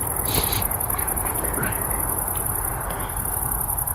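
Crickets chirring in a continuous high-pitched trill that pulses rapidly and evenly. A brief soft rustle comes about half a second in.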